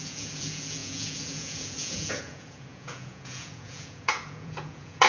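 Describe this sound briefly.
Kitchen clatter at the stove.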